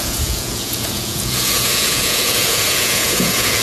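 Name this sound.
frying pan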